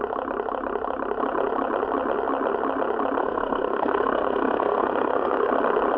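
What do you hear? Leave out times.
Simulated sound of an Avro Lancaster's four Rolls-Royce Merlin V12 engines, built from recordings of a speaker setup that fires each cylinder, mixed with a fan heater for propeller noise. The engines run with a fast, rough firing pulse and grow steadily louder.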